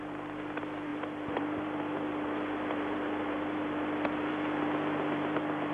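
Steady hiss with a constant low hum from an old broadcast tape, carrying the ground's background noise, with a few faint clicks.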